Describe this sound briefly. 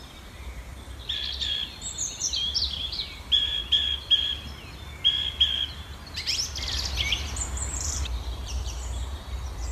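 Several small songbirds chirping and singing in turn.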